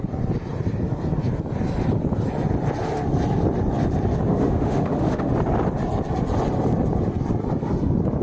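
Beechcraft T-6 Texan II single-engine turboprop trainer passing low overhead on landing approach with its gear down, a steady engine and propeller drone that swells a little in the middle as it passes. Wind buffets the microphone throughout.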